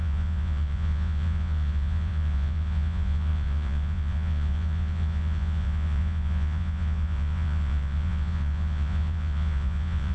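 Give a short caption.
Hovercraft running at a steady cruise over water: its engine and fans make a loud, constant low drone with an even rushing noise above it, unchanging in pitch or pace.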